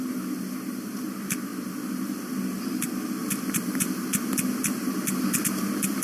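Low steady electrical hum with a run of about a dozen light clicks, one about one and a half seconds in and then about three a second in the second half, like keys being pressed while text is typed.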